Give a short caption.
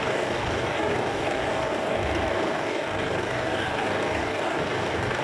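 Mercedes-Benz C220d's 2.2-litre four-cylinder diesel idling with a steady diesel clatter.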